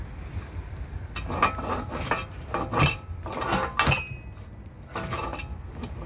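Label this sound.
metal parts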